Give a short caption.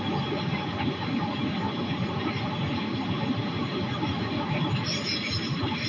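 Flexwing microlight trike in steady cruise: the even drone of its engine and pusher propeller mixed with a rush of airflow.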